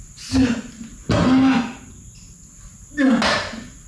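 A man's forceful breaths and grunts while he does belt squat reps, a burst every second or so. Some bursts start with a sharp knock from the plate-loaded belt squat machine.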